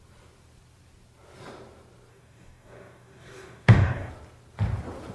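Feet stamping on a wooden floor during a Choy Li Fut kung fu form: three heavy thuds with a short boom after each, the first about three and a half seconds in and the other two close behind near the end.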